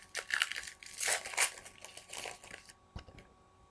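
Foil wrapper of a trading-card pack crinkling and tearing in a run of crackly bursts, stopping about three seconds in.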